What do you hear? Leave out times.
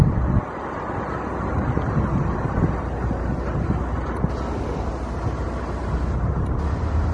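Rumble of a nearby road vehicle passing, with wind on the microphone.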